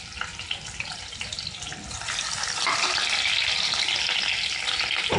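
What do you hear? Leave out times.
Chopped onions sizzling in hot oil in a pressure pan.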